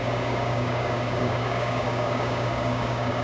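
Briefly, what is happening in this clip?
Draft inducer motor of a Luxaire gas furnace running with a steady low hum.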